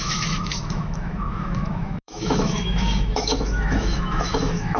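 Whole spices (fennel seeds, cumin, panch phoron and dried red chillies) poured into a dry metal wok with a rustling patter, then stirred and scraped around with a metal spatula as they dry-roast, with a few sharp clicks of the spatula on the pan. The sound breaks off briefly about two seconds in.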